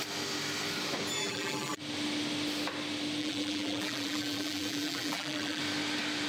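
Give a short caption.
Two-head woodworking boring machine running, with a steady motor hum, while its drill bits bore into the edge of a laminated plywood panel. The sound breaks off suddenly a few times.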